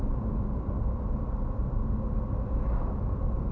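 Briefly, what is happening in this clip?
Road noise inside a moving car.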